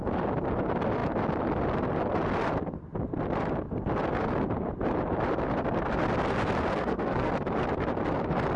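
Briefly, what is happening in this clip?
Wind rushing over the microphone at an open car window while driving, with road and engine noise under it. The rush drops briefly a couple of times.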